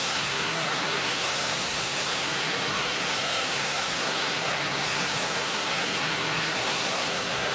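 Steady hiss of steam escaping from Sri Lanka Railways Class B2b steam locomotive as it stands at the platform, with a steady low hum underneath.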